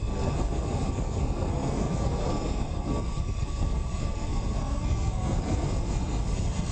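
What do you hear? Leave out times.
Zipline trolley running along the steel cable with a thin, steady whine, over heavy wind noise buffeting the microphone at speed.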